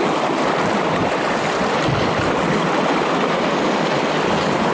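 Small sea waves washing against a rocky shore, a steady wash of water noise.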